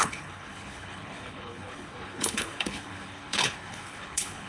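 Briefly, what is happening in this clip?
Small metal clicks and clinks from an alternator's rectifier plate and brush holder being handled and the alternator being moved on the bench.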